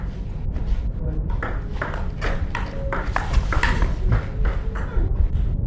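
Table tennis rally: the celluloid-type ball clicks sharply off the bats and the table top in a quick, irregular series of pings.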